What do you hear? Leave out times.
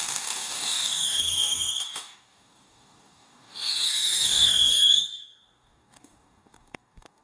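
FOD triple firework fountain spraying with a loud gushing hiss and crackle, over shrill whistles that fall slightly in pitch.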